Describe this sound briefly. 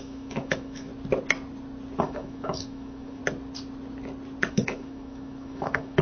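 Irregular sharp clicks and small cracks of a glued-on plastic LED bulb cover being pried and chipped with a flat blade while the bulb is clamped in slip-joint pliers, over a faint steady hum.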